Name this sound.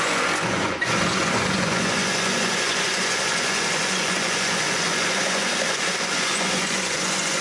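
cordless drill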